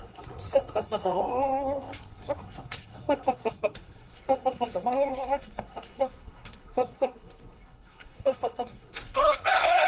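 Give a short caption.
Aseel rooster calling in short, repeated clucks.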